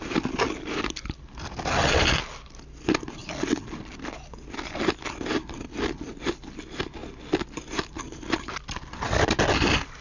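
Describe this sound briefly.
Close-up crunching of dry, powdery refrozen ice snowballs being chewed in the mouth, a steady run of crackling crunches.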